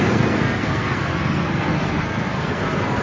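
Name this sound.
traffic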